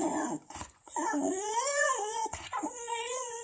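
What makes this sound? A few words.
dog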